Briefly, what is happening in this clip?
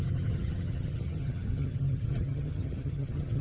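Low, steady rumble of a car's engine and tyres heard from inside the cabin while driving slowly in traffic, swelling briefly a few times.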